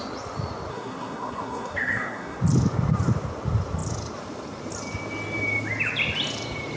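Small birds chirping in short, scattered high calls and quick sweeps over a steady outdoor background. About two and a half seconds in, a cluster of low thumps and rustling is the loudest part.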